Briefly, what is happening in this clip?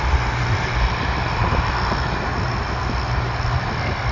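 Business jet turbofan engines whining and rumbling as the jets taxi.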